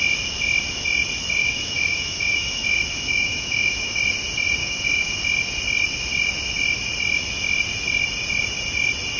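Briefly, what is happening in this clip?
Crickets chirping steadily in two overlapping rhythms.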